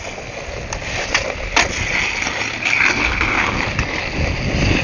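Skateboard wheels rolling over rough asphalt, a steady low rumble, with a few sharp clacks along the way.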